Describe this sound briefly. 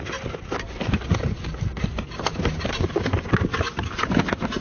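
Metal clicks, clinks and rattles of tools and car parts being handled, with scraping, as a floor jack is lowered from the suspension and a plastic underbody cover is fitted and fastened.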